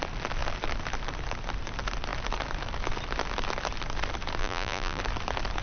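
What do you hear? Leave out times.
Steady rain falling, a dense, even patter of individual drops that keeps on without a break.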